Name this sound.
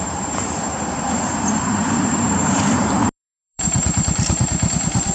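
engine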